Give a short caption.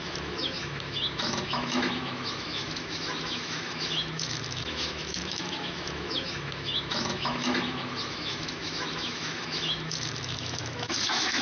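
Dry twigs crackling and snapping as they burn in a metal barrel stove.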